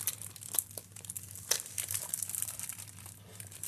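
Clear plastic film wrapper crinkling in irregular crackles as a wrapped piece of pizza bread is handled.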